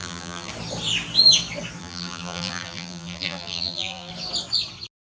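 Small birds chirping, many short high chirps overlapping, with one louder rising-and-falling call about one and a half seconds in; the sound cuts off suddenly near the end.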